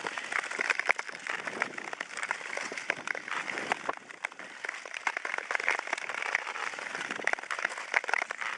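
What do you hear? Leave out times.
Ice skate blades scraping and gliding over natural lake ice: a steady gritty hiss with crackling that rises and falls with the skating strokes.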